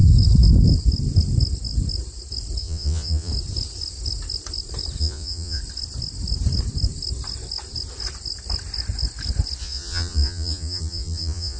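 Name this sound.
cricket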